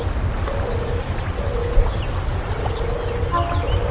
Nagozelo do Douro, praia fluvial - Nagozelo, rio, manha
Manha ao pe do rio em Nagozelo do Douro. Mapa Sonoro do Rio Douro. Morning soundscape in Nagozelo do Douro, Portugal. Douro River Sound Map.
17 August 2010